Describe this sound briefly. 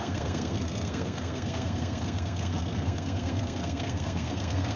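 Drag racing car engine idling, a low steady drone.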